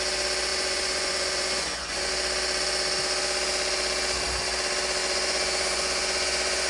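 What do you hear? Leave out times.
Electric hand blender with a whisk attachment running steadily on its lowest speed, whisking shea butter and a liquid base in a steel bowl: a constant high motor whine.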